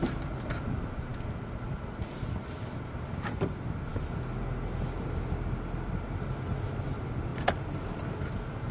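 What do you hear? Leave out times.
Car cabin noise while driving slowly in town traffic: a steady low engine and road rumble heard from inside the car, with a few faint clicks.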